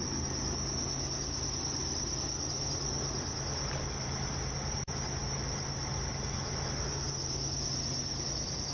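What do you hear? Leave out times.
Steady, high-pitched squeal of a slipping drive belt, heard over a low, even running hum from the motorhome's machinery while the air horn compressor fills its tank.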